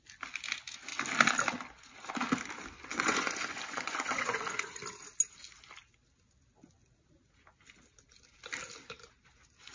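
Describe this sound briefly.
Irregular rustling and crinkling noise in uneven bursts.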